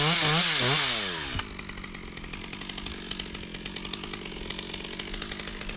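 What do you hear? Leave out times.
Stihl MS 200T two-stroke top-handle chainsaw idling and revved up to cut through sycamore limbs.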